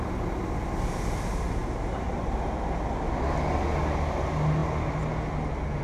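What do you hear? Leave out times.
Busy road traffic.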